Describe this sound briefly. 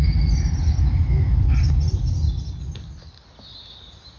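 Wind buffeting the microphone as a low rumble in two long gusts.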